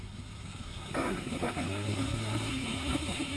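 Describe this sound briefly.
Motorcycle engine and road noise picked up by a handlebar-mounted camera riding in traffic.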